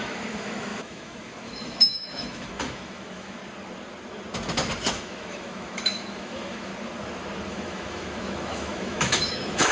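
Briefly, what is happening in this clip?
Pit-garage tool noise.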